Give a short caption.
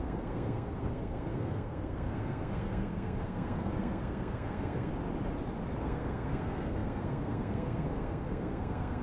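Steady wind rush on a motorcycle rider's helmet microphone at road speed, over the bike's engine and its tyres on a wet road.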